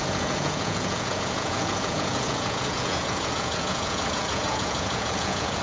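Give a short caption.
Steady low engine rumble with a constant hiss, as of idling motor vehicles.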